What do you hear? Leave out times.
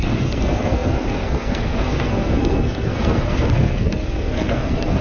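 Wind buffeting the microphone with a steady low rumble, as from riding a bike along a trail.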